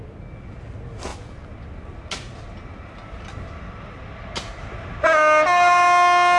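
Class 66 diesel locomotive's horn sounding loudly about five seconds in: a short note, then a longer note at a different pitch. Before it, a few sharp clicks over a low rumble.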